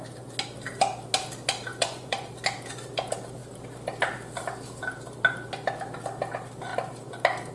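A spoon tapping and scraping against a measuring cup and the rim of a pot as rice is worked out of the cup into boiling water: a string of light, irregular clicks and knocks, about two or three a second, with a few louder knocks near the end.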